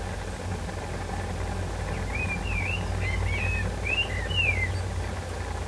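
A small songbird gives a short warbling phrase of quick sliding, twittering notes for about two and a half seconds, starting about two seconds in, over a steady low rumble.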